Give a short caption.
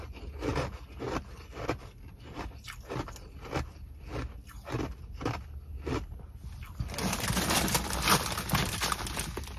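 A plastic bag of Sonic nugget ice being worked with a plastic spoon: the ice pellets crunching and scraping inside the crinkling bag.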